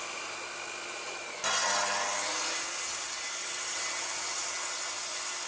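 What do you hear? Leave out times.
Spindle moulder fitted with two saw blades running and cutting tenon cheeks in oak, a steady sawing sound.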